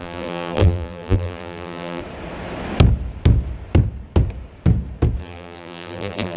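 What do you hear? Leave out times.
Plastic interior trim and clips being knocked into place by hand under a car's rear package shelf.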